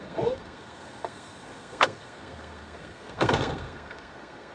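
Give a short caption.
Volkswagen Vanagon Westfalia pop-top roof being unlatched and pushed up.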